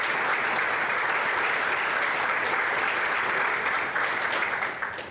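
Audience applauding steadily, then dying away about four and a half seconds in.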